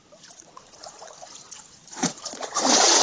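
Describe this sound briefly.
Hooked alligator gar thrashing at the water's surface beside the boat. A few small splashes.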